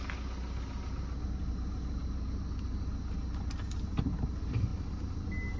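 Vehicle engine running steadily with a low rumble, with a few faint knocks about four seconds in and a short high tone about five and a half seconds in.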